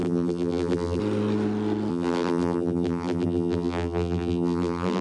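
Makita DLM382 cordless lawn mower running while cutting grass: its electric motor and spinning blade give a steady, even hum.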